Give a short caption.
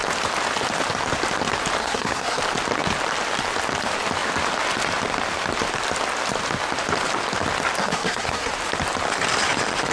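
Steady rain falling, a dense patter of drops hitting a surface.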